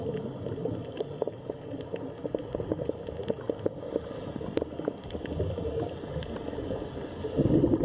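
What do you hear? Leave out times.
Muffled underwater ambience picked up by a camera in its housing: a low water rumble with gurgling. The level and character change abruptly several times.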